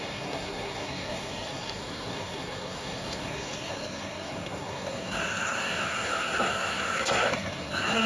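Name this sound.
electric motor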